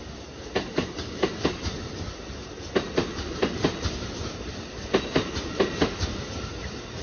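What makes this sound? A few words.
passenger train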